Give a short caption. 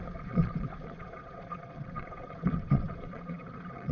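Choppy water rushing and splashing along a small sailboat's hull as it sails heeled over.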